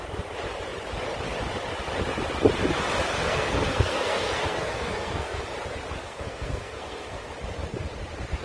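Sea surf washing through a basalt sea arch and breaking over the boulders below, swelling about two and a half seconds in and easing off a couple of seconds later. Wind buffets the microphone with low rumbles throughout.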